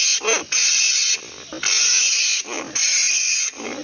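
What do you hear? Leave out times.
Large flying foxes (kalong, giant fruit bats) screeching and squabbling.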